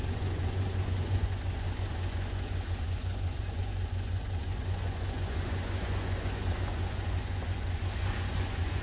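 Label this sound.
vehicle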